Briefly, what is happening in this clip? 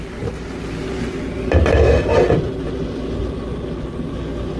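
Vegetables sizzling softly in an oiled frying pan.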